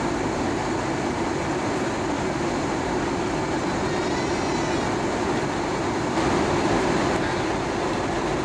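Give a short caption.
Steady cabin noise of an Airbus A320-232 in flight, heard from a window seat beside the wing: the IAE V2500 turbofan running and air rushing past the fuselage.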